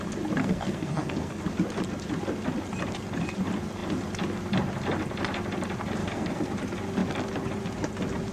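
Light rain pattering, many small scattered ticks over a faint steady low hum.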